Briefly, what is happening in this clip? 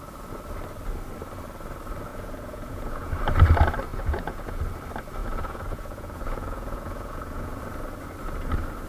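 Yamaha Serow 250's air-cooled single-cylinder engine running steadily at low revs, with a few irregular knocks and thumps.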